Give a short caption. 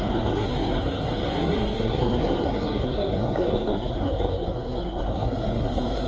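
Ocean surf washing and foaming over a rock ledge, with wind buffeting the microphone.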